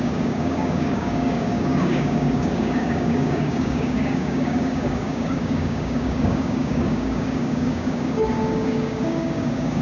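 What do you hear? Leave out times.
Calgary CTrain light-rail train running along the track, heard from inside the car: a steady rumble with a constant low hum from the running gear and motors.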